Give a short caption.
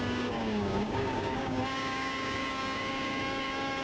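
Honda CRX race car's four-cylinder engine running hard at a steady high pitch.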